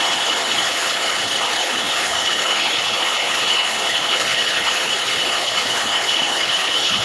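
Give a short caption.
Electric hand mixer running steadily, its beaters whisking eggs and sugar in a ceramic bowl.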